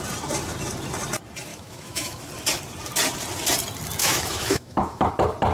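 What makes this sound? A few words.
gravel crunch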